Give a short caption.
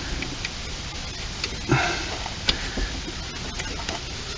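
A few faint clicks and light taps from hands working the throttle cable and linkage of a Yamaha G16 golf cart.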